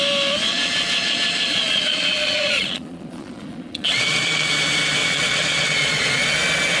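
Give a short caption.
Cordless drill spinning a bit through the rubber sole of a roller skate boot, boring holes for the plate's mounting bolts.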